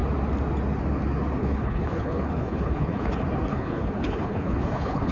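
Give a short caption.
Steady airliner cabin noise in flight: an even rush with a strong low rumble.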